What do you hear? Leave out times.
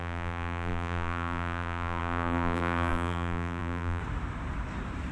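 Outdoor road traffic noise.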